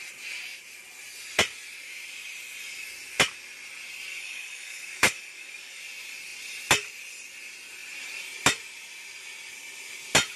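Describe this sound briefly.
Oxy-acetylene cutting torch hissing steadily as it cuts an excavator's steel track chain.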